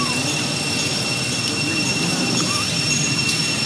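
Outdoor ambience: a steady high-pitched whine over a faint murmur of distant voices, with one sharp click near the end.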